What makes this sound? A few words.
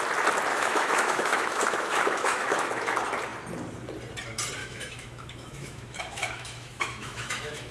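applause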